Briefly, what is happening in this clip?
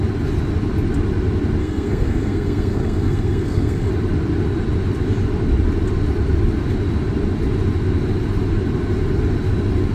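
Steady low rumble on a Boeing 747 flight deck as the aircraft taxis after landing. Scattered light clicks sound throughout.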